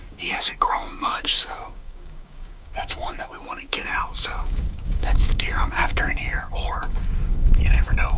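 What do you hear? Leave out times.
A man whispering, with a low rumble coming and going beneath it.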